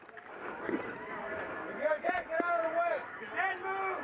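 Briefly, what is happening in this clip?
Airsoft guns firing in short clusters of sharp clicks.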